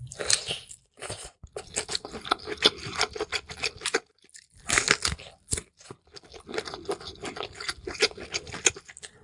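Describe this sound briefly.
Close-miked eating sounds: biting and chewing a cooked, shell-on prawn, with crunching and wet mouth noises in irregular bursts.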